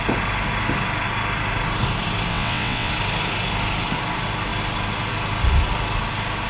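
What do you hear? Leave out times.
Printed fabric and scissors being handled on a table.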